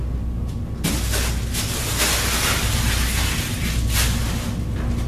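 A scratchy, hissing rustle that starts about half a second in and lasts about three seconds: hands rubbing over and pressing down self-adhesive carpet squares.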